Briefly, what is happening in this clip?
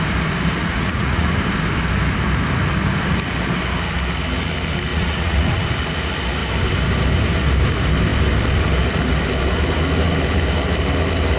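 Cessna 208B Caravan's PT6A turboprop engine and propeller running steadily, with rushing airflow, through the touchdown and rollout of a landing.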